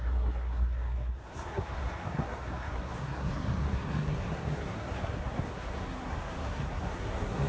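A truck's diesel engine running close by, loud and low, for about a second and a half. It cuts off abruptly and gives way to a steady mix of truck engines and road noise as a convoy of trucks drives along a road.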